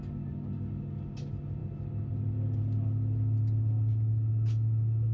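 Steady low drone inside the cabin of a taxiing Airbus A320-232, its IAE V2527 engines running at taxi power. It grows louder about two and a half seconds in, with a few light clicks.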